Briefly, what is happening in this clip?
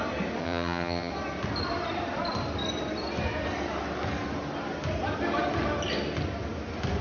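Basketball being dribbled on a hardwood gym floor, a string of bounces over steady spectator chatter in an echoing gym.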